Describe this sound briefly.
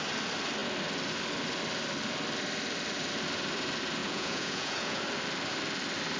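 Pneumatic riveting hammer driving rivets into a riveted ship's steel hull plate: a loud, continuous rapid-fire hammering that holds steady throughout.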